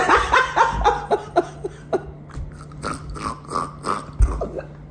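A woman laughing hard: a quick run of falling "ha-ha" laughs at first, then breathier, broken laughter.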